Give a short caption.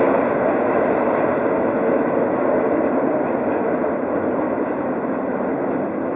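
Oil tank wagons of a freight train rolling along the track, a steady rumbling wheel noise that slowly fades as the tail of the train moves away.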